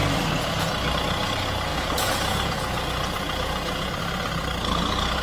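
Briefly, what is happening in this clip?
Kubota M6040SU tractor's diesel engine working as its front blade pushes soil, the engine note wavering up and down as the load changes.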